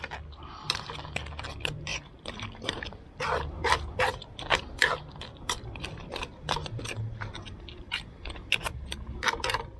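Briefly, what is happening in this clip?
A spoon stirring blue crab and shrimp curry in a wok: many short clacks and scrapes against the pan and shells, with the thick sauce sloshing.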